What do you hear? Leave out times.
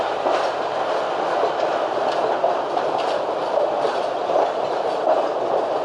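Passenger train rolling along the track: a steady rumble, with scattered irregular clicks from the wheels.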